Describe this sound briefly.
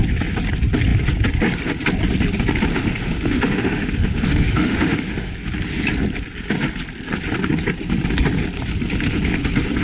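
Mountain bike descending a dry, rocky dirt trail: tyres crunching over loose dirt and stones, with the bike clattering and rattling over the bumps.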